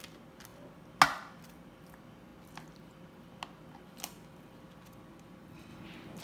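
Slotted serving spoon knocking and scraping against a plastic tub and baking pan as cooked ground beef is spooned out. Scattered light clicks, with one sharper knock about a second in.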